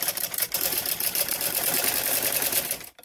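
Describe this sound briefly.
Sewing machine stitching fast through cotton fabric with a rapid, even clatter.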